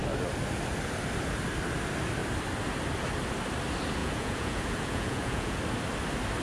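Water rushing steadily through a river lock and dam: an even, unbroken noise with no other clear sounds.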